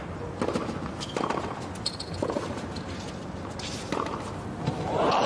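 Tennis ball struck by rackets and bouncing on a hard court in a short point opened by a serve: several sharp pops about a second or less apart. Near the end a crowd starts cheering and applauding.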